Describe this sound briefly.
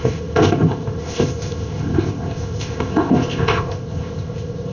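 Air fryer basket drawer being pulled out with clicks and clattering.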